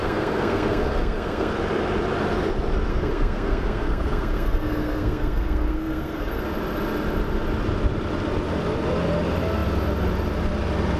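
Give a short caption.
Doosan DX140 tracked excavator's diesel engine running steadily under load while it digs with a tiltrotator bucket, with a few short higher tones from the hydraulics coming and going.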